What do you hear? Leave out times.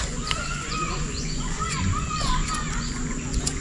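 Hand-held gas torch lighter hissing as it lights split firewood in a fire pit.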